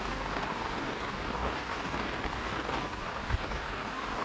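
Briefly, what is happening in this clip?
Steady rain, pattering on an umbrella held overhead and falling on soaked grass.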